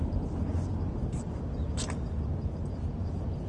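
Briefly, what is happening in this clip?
Outdoor seaside ambience.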